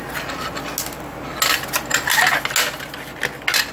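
Sharp plastic clicks and light clatter as the plastic case of a plug-in pest repeller is handled and its circuit board is worked out of the housing. There is a single click about a second in, a quick cluster of clicks between about one and a half and three seconds in, and one more near the end.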